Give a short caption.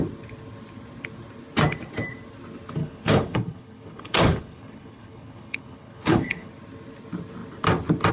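Power tailgate lock actuator (a Pop & Lock on a 2018 Toyota Tundra) clunking as the tailgate is locked and unlocked repeatedly from the factory key-fob remote, with small clicks from the fob's buttons. The clicks come one at a time at irregular gaps, some in quick runs of two or three, and show that the lock is wired correctly and responding to the remote.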